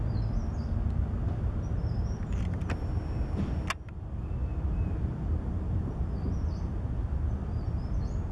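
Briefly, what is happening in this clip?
Steady low rumble of distant city traffic.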